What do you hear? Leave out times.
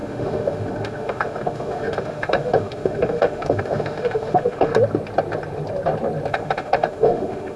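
Underwater hockey play heard through an underwater microphone: a steady muffled wash of water with frequent short clicks and knocks.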